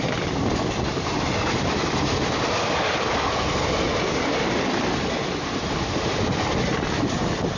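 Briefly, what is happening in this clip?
WAP7 electric locomotive's horn sounding one long, loud single-tone blast with a few short breaks.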